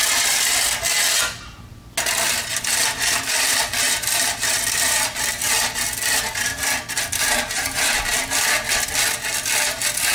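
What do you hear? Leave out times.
A flat shovel's blade scraping and chopping along the concrete edge of a driveway to edge the lawn, in rapid repeated strokes.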